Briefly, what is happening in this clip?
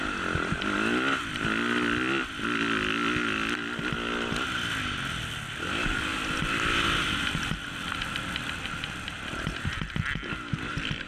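Motocross dirt bike engine revving hard and backing off again and again as it is ridden, its pitch rising through the gears several times, with frequent short knocks and rattles from the bike over the ruts.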